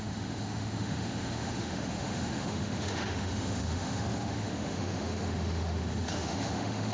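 Lifted 4x4 pickup truck's engine running steadily as it moves along a dirt trail, a low rumble. There are a couple of faint knocks about two and a half and six seconds in.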